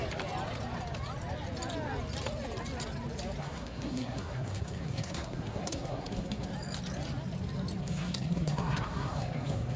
neoscenes: tap dancers on Courthouse Square
AZ, USA